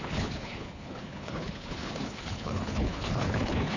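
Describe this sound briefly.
Tree branches and leaves rustling and shaking in irregular bursts as someone moves about in the tree.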